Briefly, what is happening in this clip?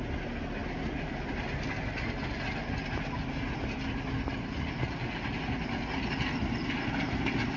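Belt-driven jaw stone crusher running.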